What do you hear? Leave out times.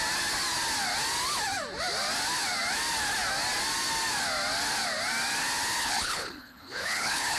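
GEPRC Cinelog35 cinewhoop's four brushless motors and ducted props whining, the pitch rising and falling constantly with the throttle.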